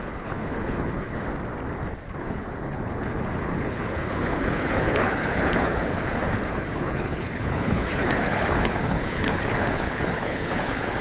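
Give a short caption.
Rushing airflow over the microphone of a camera mounted on a light glider's wing in flight: a loud, steady wind noise that swells and dips with the gusts.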